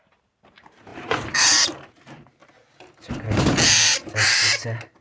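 Parrot giving harsh screeches: three loud bursts, one about a second in and two close together near the end.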